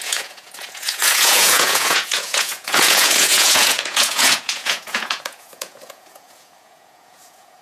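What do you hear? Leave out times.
Brown kraft paper being torn open and crinkled by hand as a wrapped book is unwrapped.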